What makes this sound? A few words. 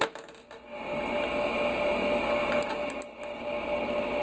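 screw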